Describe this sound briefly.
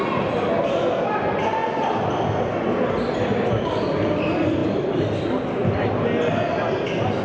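A basketball being dribbled on a hardwood gym floor under the constant chatter and shouting of a packed crowd in a large echoing hall.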